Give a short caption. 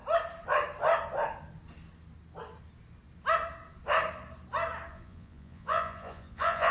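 Two dogs barking nonstop in rapid volleys.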